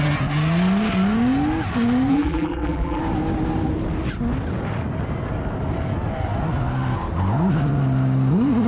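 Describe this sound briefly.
Drift car's engine revving hard during a slide, its pitch climbing again and again and holding near the top of the revs, with tyres squealing, heard from inside the car.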